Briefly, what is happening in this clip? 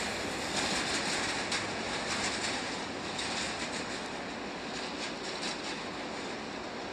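Container freight train rolling away over the rails: a steady rush of wheel and rail noise that slowly fades as the train recedes.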